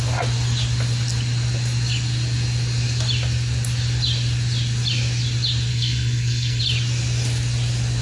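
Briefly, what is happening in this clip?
Birds chirping in many short, falling chirps over a steady low hum.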